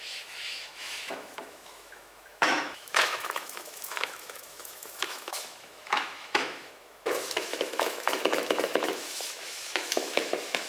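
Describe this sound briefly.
Irregular knocks, taps and rubbing as objects and magazines are moved and set down on a coffee table's lower shelf while it is wiped clean.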